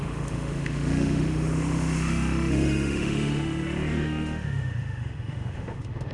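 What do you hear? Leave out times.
Motorcycle tricycle engine passing close by.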